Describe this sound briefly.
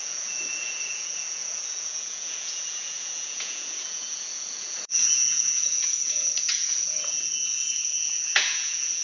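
Rainforest insects buzzing in a steady, high-pitched drone.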